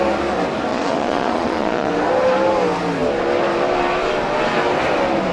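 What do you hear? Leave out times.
Winged sprintcar V8 engines running on a dirt oval at low speed, their pitch continually wavering up and down as the throttles are blipped and eased.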